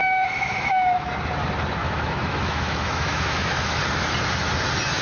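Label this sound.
steam whistle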